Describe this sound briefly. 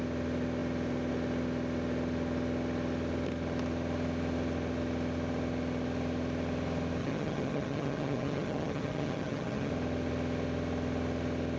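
Light aircraft's piston engine and propeller droning at a steady pitch, heard from inside the cockpit.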